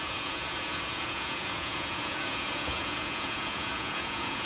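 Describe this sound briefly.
Band sawmill running, its blade sawing through a coconut-wood log with a steady, dense hiss of cutting.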